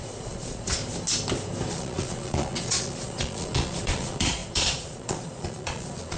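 Hands patting and pressing soft pastry dough into a ball on a worktop: irregular soft pats and light taps, the loudest about four and a half seconds in.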